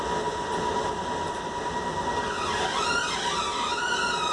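Van Hool ExquiCity double-articulated trolleybus under way, heard from inside the cabin: the electric traction drive whines over the rolling noise, its pitch dipping and then rising again from about halfway through, with a steady high tone underneath.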